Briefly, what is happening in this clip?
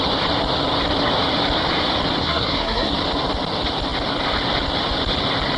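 Steady, unbroken rushing noise with no rhythm or pauses.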